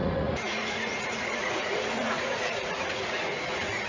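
Steady machine noise on a car-assembly line: a hiss with a faint high whine, changing abruptly about half a second in as the low rumble drops away.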